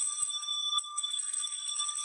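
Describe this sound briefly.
A small copper-coloured metal handbell is shaken rapidly, its clapper striking many times in quick succession so that it rings in several high, steady tones.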